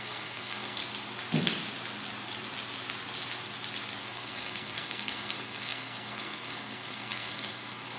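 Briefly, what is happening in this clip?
Sliced lemongrass and garlic sizzling steadily in hot oil in an aluminium wok.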